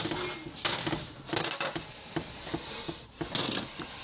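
Hammer blows on a bearing driver, driving a tapered roller carrier bearing down onto a Subaru R180 differential carrier. There are four sharp strikes spaced irregularly, one of them a quick double blow, with light clatter in between.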